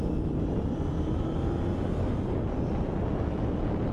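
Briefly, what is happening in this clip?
Royal Enfield Continental GT 650's 648 cc parallel-twin engine running as the bike is ridden, the engine note rising slowly and steadily as it gathers speed.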